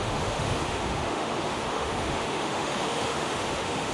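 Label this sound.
stream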